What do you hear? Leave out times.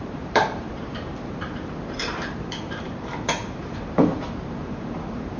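Scattered light clicks and taps of small fixings and laser-cut MDF jig parts being handled and fitted together by hand, about nine separate knocks spread irregularly.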